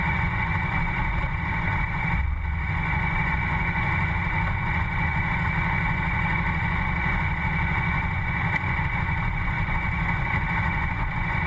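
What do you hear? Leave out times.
KTM 990 SMR's V-twin engine running steadily as the bike rides along a gravel track.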